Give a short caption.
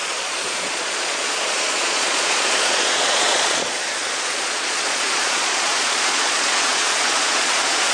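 Steady loud rush of the East Lyn River, white water pouring over a waterfall and running fast over rocks.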